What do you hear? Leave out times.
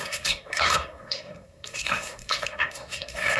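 Wooden balls clattering and rolling in the tracks of a wooden tiered cat ball-track toy as a dog paws at it, in irregular bursts.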